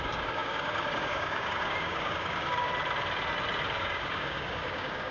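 Volvo heavy truck's diesel engine running steadily at low speed, an even noise with no changes in pitch.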